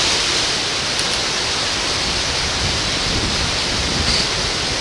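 Hurricane wind and rain in woodland: a loud, steady rush of noise with irregular low rumbles of wind.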